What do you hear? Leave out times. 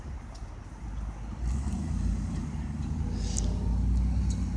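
Pickup truck with a front snowplow blade running and pushing snow, with a steady low rumble throughout.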